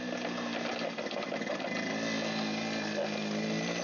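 A small motorbike engine running steadily, its pitch shifting about two seconds in.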